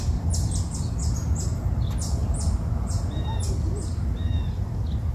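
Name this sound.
bird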